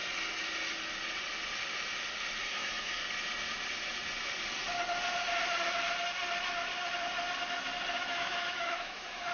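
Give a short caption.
Bandsaw resawing a thick board lengthwise, the blade cutting steadily through the wood with a constant whine.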